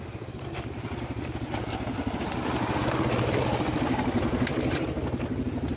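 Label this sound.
motorcycle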